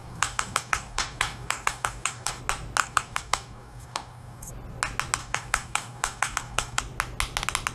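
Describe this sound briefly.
Fake fingernails on nail rings tapping on a smartphone in a clear case, making sharp clicks.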